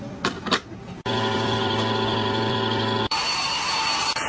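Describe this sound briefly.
Clicks from a plastic lid being shut.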